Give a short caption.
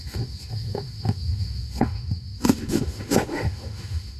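A large knife striking a wooden cutting board in a few irregular chops.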